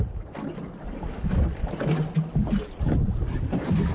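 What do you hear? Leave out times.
Irregular low knocks and thumps on the hull of a small aluminium boat at sea, with wind buffeting the microphone.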